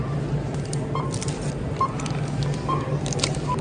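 Self-checkout barcode scanner beeping as items are scanned: five short beeps about a second apart. Under them runs a steady low hum, with brief rustling of plastic between beeps.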